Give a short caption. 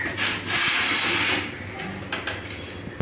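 Steel computer case sliding and scraping on a concrete floor as it is handled and set upright.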